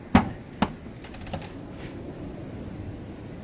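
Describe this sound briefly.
Sharp knocks of hand demolition tools striking masonry, coming irregularly.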